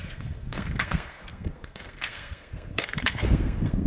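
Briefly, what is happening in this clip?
Small-bore .22 biathlon rifles firing on a shooting range: many sharp shots in quick, irregular succession, as from several shooters at once, over a low rumbling noise.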